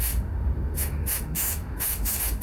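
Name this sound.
spray paint can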